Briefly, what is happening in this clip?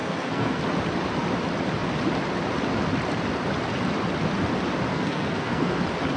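Rushing water of a mountain stream, running loud and steady.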